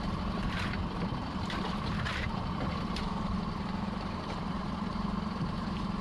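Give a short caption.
Small fishing boat's engine idling steadily.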